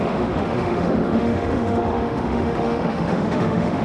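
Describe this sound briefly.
Roller coaster train running along its track: a steady, loud rumble with faint voices mixed in.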